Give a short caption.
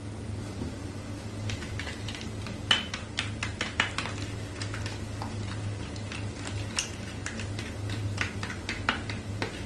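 A spoon beating curd in a bowl.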